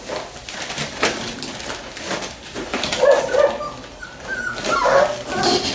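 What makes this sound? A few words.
puppy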